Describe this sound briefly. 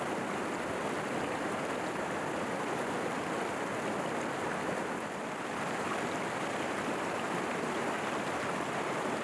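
Steady rush of a fast, shallow mountain stream running over rocks.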